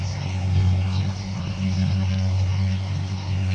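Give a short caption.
Steady low drone of a rice combine harvester's engine working the field, with short high chirps of birds scattered over it.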